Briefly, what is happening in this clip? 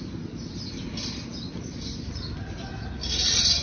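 A steady low rumble.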